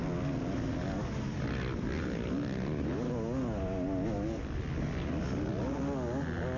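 Motocross bike engine heard on board from the rider's helmet, revving up and down again and again as the throttle is worked through a corner and along the straight.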